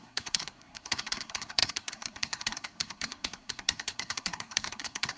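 Fast typing on a keyboard: rapid, irregular clicks, several a second, that stop abruptly just before the end.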